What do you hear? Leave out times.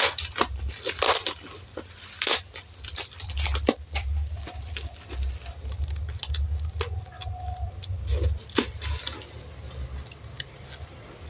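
A plastic-wrapped parcel sealed with packing tape being torn and cut open.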